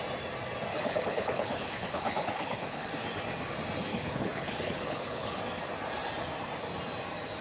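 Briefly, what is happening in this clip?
Union Pacific intermodal freight train's flatcars loaded with trailers and containers rolling past at close range: a steady rumble of steel wheels on rail.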